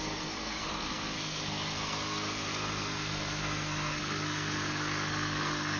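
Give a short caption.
A steady machine hum with an even hiss, unchanging throughout, with a few faint clicks.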